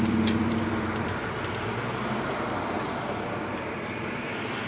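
A low droning hum of several steady tones fades away within the first second and a half. After it comes a faint steady hiss, with a few light clicks in the first two seconds.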